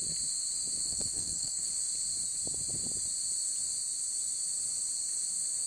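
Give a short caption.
Steady, dense chorus of insects trilling, the loudest sound throughout.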